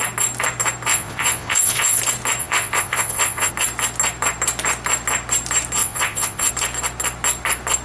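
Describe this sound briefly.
A hand-held stone worked in quick, light strokes along the edge of a banded obsidian biface, abrading the edge.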